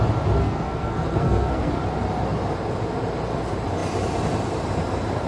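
Engine and road rumble heard from inside a Mercedes-Benz Citaro C2 G articulated bus as it slows and pulls up at a bus stop. The sound is steady and low, and eases a little over the first couple of seconds.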